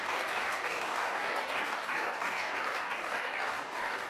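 A studio audience applauding, steady and dense with many hands clapping.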